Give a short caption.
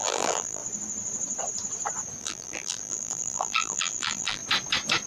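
Soft eating sounds of rice and fried fish eaten by hand, scattered mouth clicks and smacks, over a steady high-pitched cricket trill.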